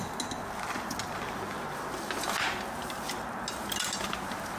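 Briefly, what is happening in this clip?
Hand pop-rivet tool squeezed to rivet the metal grille of a Mini Tonka toy truck: scattered sharp metallic clicks and clinks.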